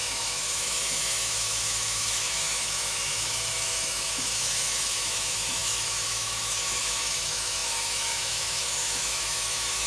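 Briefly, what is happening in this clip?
Sheep-shearing handpiece on its drop-down drive shaft, running steadily while it is pushed through a sheep's fleece.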